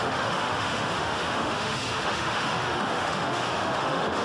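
Steady roar of a KLM Airbus A330's jet engines at takeoff power behind the blast fence, with the jet blast buffeting the microphone as wind noise.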